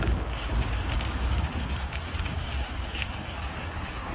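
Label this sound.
wind noise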